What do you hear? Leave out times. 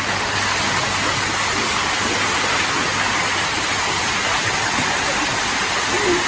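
Artificial waterfall pouring into a pool: a steady rush of falling water, with a low steady hum underneath.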